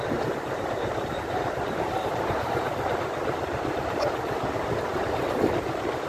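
Wind and road noise from riding along a street: a steady rumbling hiss with no clear engine note.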